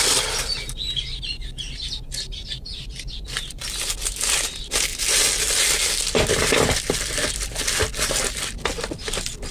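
Plastic wrapping crinkling and rustling as bagged hand tools are handled, with two sharp knocks about six and a half seconds in as a tool is set down in the hard plastic carrying case.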